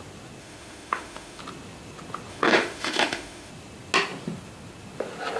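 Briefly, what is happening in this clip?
Plastic back cover of a Microsoft Lumia 640 being pried off the phone: a series of sharp plastic clicks and snaps as its clips release.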